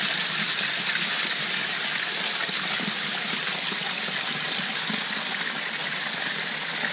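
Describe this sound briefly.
Small waterfall trickling and splashing down mossy rock, a steady rushing of water.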